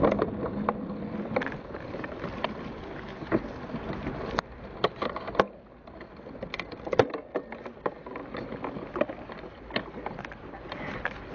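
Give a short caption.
Mountain bike ridden along a trail, heard from a GoPro on the bike.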